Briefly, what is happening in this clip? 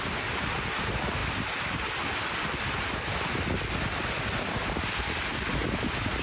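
Steady rain falling.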